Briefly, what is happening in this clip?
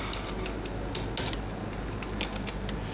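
Typing on a computer keyboard: a dozen or so irregular key clicks.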